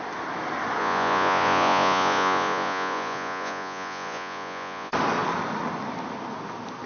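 Car traffic passing on a road: one car swells to its loudest about one and a half seconds in and fades away. After a brief dropout about four and a half seconds in, the tyre and engine noise starts loud again and fades.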